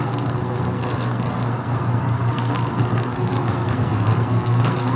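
Clear plastic packaging crinkling and rustling as it is handled, in scattered light crackles over a steady low hum.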